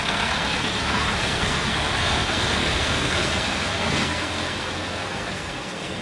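A motor vehicle's engine running steadily with road noise, peaking around the middle and fading over the last few seconds, like a vehicle passing.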